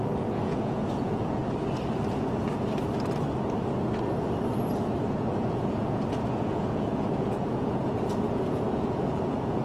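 Steady cabin roar of an Airbus A330-300 in flight, heard from a window seat: the Rolls-Royce Trent 700 engines and airflow making an even, low rushing noise, with a few faint clicks.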